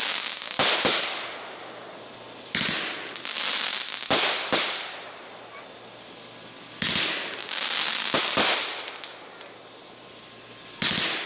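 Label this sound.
fireworks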